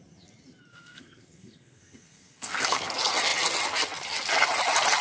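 A hand sloshing and swishing through a basin of foamy, muddy water, starting about halfway in after a quiet stretch.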